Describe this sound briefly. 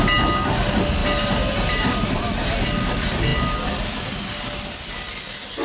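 Canadian National No. 89 steam locomotive close by, with a steady hiss of escaping steam.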